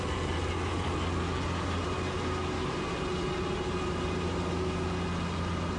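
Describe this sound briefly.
Heavy diesel-powered harvest machinery running steadily: a constant low engine drone with several steady tones above it, unchanged throughout.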